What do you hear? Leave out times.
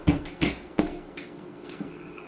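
A lightweight toy doll stroller of plastic and thin metal tubing clattering against a hardwood floor as it is picked up off its side and set upright on its wheels.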